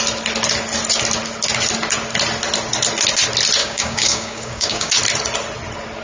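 Plastic snack wrapper crinkling and crackling in the hands as it is pulled open, in irregular quick clusters of sharp crackles.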